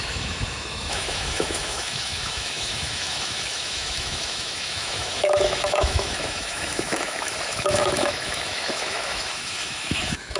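Potato fries sizzling in hot oil in a cast iron pan, a steady hiss. A wooden spatula knocks sharply against the pan and wooden tray a few times, about five and a half and seven and a half seconds in and again near the end, as the fries are lifted out.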